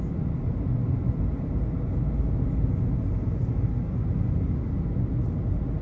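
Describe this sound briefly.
Car driving at a steady speed, heard from inside the cabin: a constant low rumble of tyre, road and engine noise.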